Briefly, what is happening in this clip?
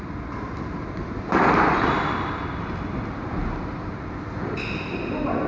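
Badminton rally in a large hall.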